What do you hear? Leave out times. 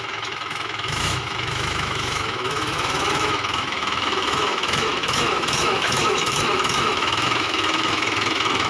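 Mahindra 575 DI tractor's four-cylinder diesel engine running as it pulls a fully loaded trolley.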